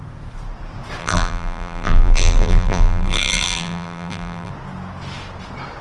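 Metal clinks and clatter from metal parts being handled on a workbench. There are a couple of sharp knocks about a second in, then a louder clattering rattle from about one and a half to three and a half seconds in.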